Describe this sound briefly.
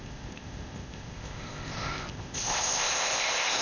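Airbrush spraying paint, its air hiss starting and stopping with the trigger in short bursts and longer passes.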